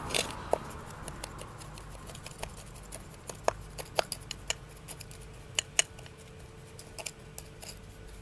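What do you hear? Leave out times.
A pointed screwdriver being jabbed into and pulled out of a soil-and-gravel potting mix around a bonsai's roots, giving many small irregular gritty clicks and scrapes, to settle the soil and close air gaps around the roots.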